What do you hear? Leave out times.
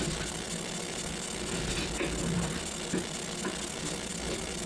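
Laser engraver at work marking a copper coin: a steady whir and hiss.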